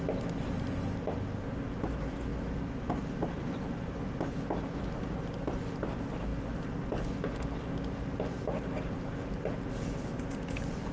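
HB graphite lead of a Staedtler Graphite 760 0.5 mm mechanical pencil writing on paper: soft scratching broken by small ticks, often in pairs, about every second, as the lead touches down for each word. Near the end comes a brief rustle of the paper.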